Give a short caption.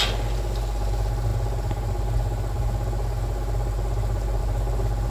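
Ground shallot-and-garlic spice paste sautéing in oil in a steel wok on the stove.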